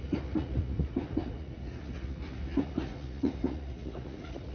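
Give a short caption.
Container freight train rolling past: a steady low rumble of the wagons with a regular clickety-clack as the wheelsets cross rail joints, the clicks coming in repeating groups.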